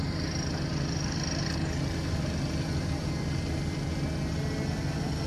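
Heavy diesel engine of a Terex mobile crane running steadily at a constant low pitch while it holds a suspended load. A thin hiss fades out about one and a half seconds in.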